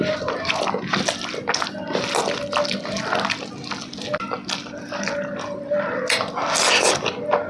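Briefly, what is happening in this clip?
Close-miked chewing and biting of a person eating rice and fried food by hand, with many short crunches and mouth clicks throughout over a steady low hum.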